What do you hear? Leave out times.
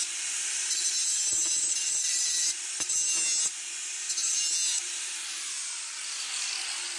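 Power grinder running steadily and grinding a metal pipe in repeated short passes, each contact bringing a burst of harsh high grinding noise.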